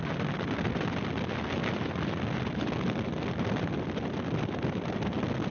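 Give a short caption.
Speedboat running fast on a river: a loud, steady rush of engine, water spray against the hull and wind on the microphone.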